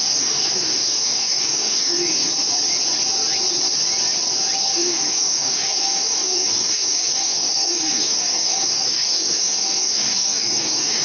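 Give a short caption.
Steady, high insect chorus of summer insects, an unbroken shrill hiss that does not change, with faint short chirps underneath.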